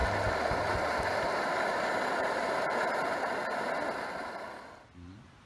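Pot of chicken, cabbage and leek boiling hard: a steady rushing hiss of rolling bubbles that fades out about four and a half seconds in.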